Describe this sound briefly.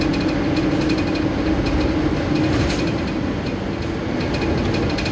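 A road vehicle's engine running steadily, with a continuous low drone and frequent rattling clicks and knocks.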